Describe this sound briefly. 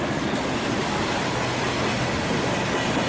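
Freight train's locomotive air horn sounding for a grade crossing in three blasts.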